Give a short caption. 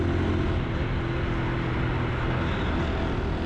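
Honda Super Cub C125's air-cooled single-cylinder four-stroke engine and exhaust while riding in traffic.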